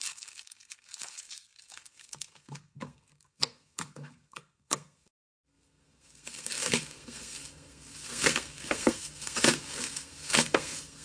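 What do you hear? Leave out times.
Hands squeezing, stretching and pressing slime, making a dense run of sticky crackles, pops and squelches.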